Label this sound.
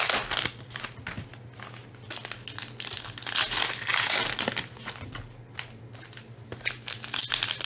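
card pack wrapper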